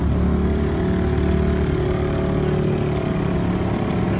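Small Honda four-stroke motor of an inflatable bumper boat running steadily.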